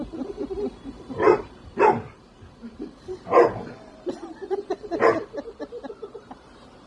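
A young Rottweiler barking four times, short loud barks with quieter grumbling sounds in between.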